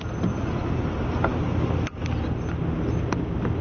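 RetraxPRO XR aluminium-slat retractable tonneau cover sliding along its bed rails with a steady rolling rattle, with a sharp click about halfway through.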